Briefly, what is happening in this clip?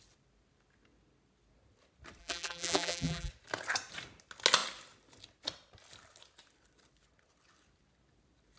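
Clear glitter slime full of small beads being squished and pressed by hand, giving wet crackling, clicking and popping of trapped air. It comes in spurts.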